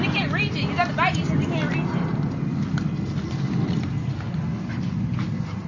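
A high-pitched voice calls out in short rising and falling cries during the first second and a half, over a steady low rumble.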